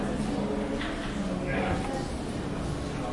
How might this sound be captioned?
Bexhill College Hallway Loop (Edited Loop)
I reduced the distinctness of some foreground talking and some equipment noise, and used a basic split + crossfade to make it loopable.
teacher, class, ambient, students, lecture, loop, recess, college, people, school, classroom, field-recording, hallway